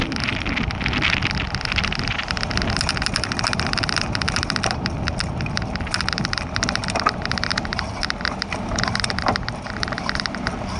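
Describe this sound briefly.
A bicycle being ridden, heard from a camera mounted on it: a steady low rumble of tyres and air moving past the microphone, with many small rattles and clicks from the bike as it rolls over the surface.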